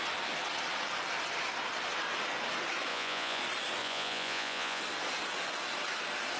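Puffed-snack production line machinery running: a steady, loud mechanical din with a hissing edge and no clear rhythm.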